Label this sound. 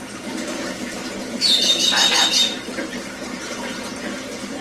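conure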